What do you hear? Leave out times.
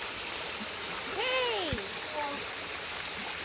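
Small rock waterfall splashing steadily into a garden koi pond.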